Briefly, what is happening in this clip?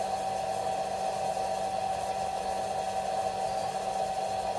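Hair dryer blowing steadily, a constant rush of air with a steady whine, heating a phone's back glass to soften the double-sided tape adhesive that holds it on.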